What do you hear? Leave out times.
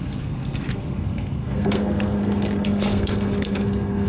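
The Bottom Feeder battery-powered pool vacuum's thrust motor spinning its propeller in open air with a steady whine, right after its power connector is tightened. After a brief break, the vacuum at work in the pool.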